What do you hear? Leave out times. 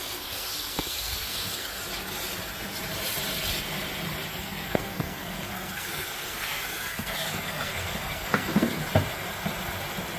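Kitchen tap running in a steady hissing stream into a metal sink as green onions are rinsed under it.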